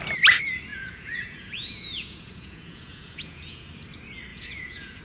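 Birds chirping faintly in the background, with one short, loud falling whistle-like sweep about half a second in.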